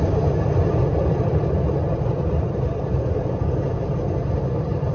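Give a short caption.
Loud steady rumble inside the cabin of a regional jet as it rolls out on the runway after touchdown: engine noise and runway rumble, easing slightly as the plane slows.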